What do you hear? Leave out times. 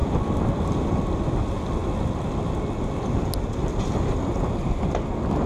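Wind buffeting the microphone: a steady, loud rumble with a few faint clicks.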